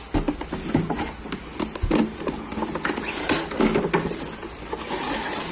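Cardboard figure box and its clear plastic window tray being handled and slid apart: irregular crinkles, scrapes and light clicks, with the sharpest snaps a little after three and a half seconds in.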